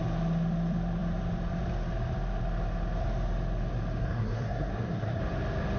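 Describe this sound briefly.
Harley-Davidson Dyna Low Rider's air-cooled V-twin running under way at track speed, with wind rushing past.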